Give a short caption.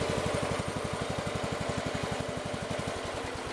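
Bolens 1050 tube-frame garden tractor engine running, first at a steady idle with an even pulse.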